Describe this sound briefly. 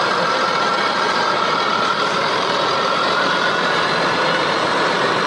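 Radio-controlled scale model trucks driving, with a steady, slightly wavering high whine over a dense running noise.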